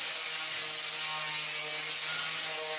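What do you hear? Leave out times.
A handheld electric disc sander starts up and runs steadily with a high whine, sanding the steel body panels of a 1974 Ford Cortina Mk3 shell.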